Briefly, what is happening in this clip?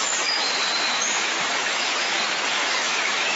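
Steady hiss of a shallow rocky stream running.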